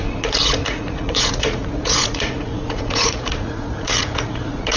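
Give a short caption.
Hand ratchet clicking in quick, repeated strokes as it drives the coarse-thread screws that mount a carburetor into the engine's plastic intake.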